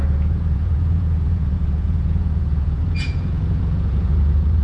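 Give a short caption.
Hyster forklift engine running steadily as the forklift lifts a heavy steel loader bucket.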